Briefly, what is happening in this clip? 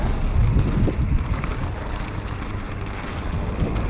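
Mountain bike descending a dirt enduro trail: steady wind rush on the microphone and tyre noise.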